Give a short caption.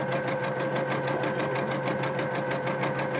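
Computerized embroidery machine stitching a design into fabric: the needle's rapid, even stitch rhythm over a steady motor hum.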